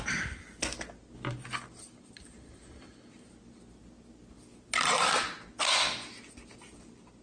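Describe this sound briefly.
FN 509 pistol being pushed into and drawn from a hard plastic outside-the-waistband holster: scattered clicks and knocks of handling.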